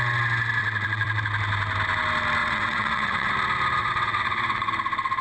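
Kasama Srimok 90E radio-controlled helicopter winding down on the ground after landing: its motor and gear whine slowly falls in pitch while the rotor beat grows slower and more distinct near the end.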